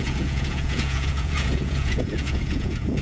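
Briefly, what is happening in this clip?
Case IH 140 tractor's diesel engine running steadily under load as it pulls a John Deere 980 field cultivator through the soil.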